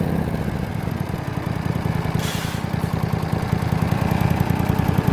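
Briggs & Stratton Vanguard 18 HP V-twin engine idling steadily with an even low pulse, and a brief hiss about two seconds in.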